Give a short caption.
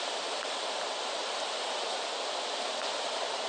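Steady rushing of water pouring over a low stone weir into a river pool.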